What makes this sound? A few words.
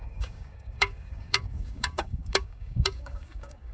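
clicks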